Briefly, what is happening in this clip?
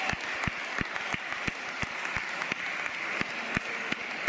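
Sustained applause from a group of choir singers.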